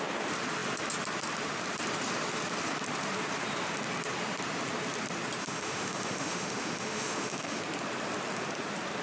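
Wood fire crackling in a small metal twig stove: scattered sharp snaps from about half a second in, the loudest about five and a half seconds in, over a steady rush of wind.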